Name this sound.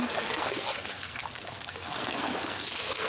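water lapping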